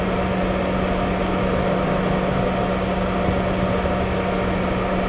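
Steady machine hum: an even hiss with one constant low tone, from running electrical equipment.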